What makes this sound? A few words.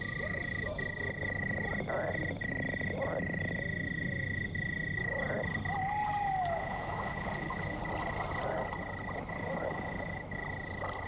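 frog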